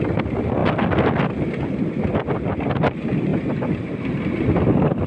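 Wind buffeting the microphone of a moving motorcycle in uneven gusts, with the motorcycle's engine running underneath.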